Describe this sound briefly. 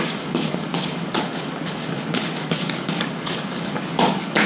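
Tarot deck being shuffled and handled by hand.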